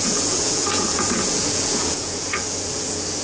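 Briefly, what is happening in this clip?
Scattered light clicks and taps of wire connectors and pliers being handled as stator coil leads are joined, over a steady hiss.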